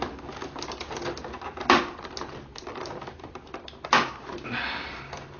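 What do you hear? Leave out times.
Quick clicks and crackles of a clear plastic packaging tray and a toy figure being handled while a utility knife frees the figure from its ties.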